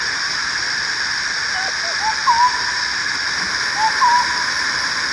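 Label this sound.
hoot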